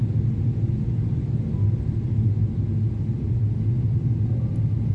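Airliner cabin noise heard from a window seat on descent: a steady low rumble of the jet engines and airflow over the fuselage.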